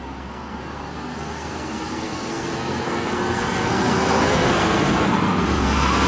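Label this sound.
vehicle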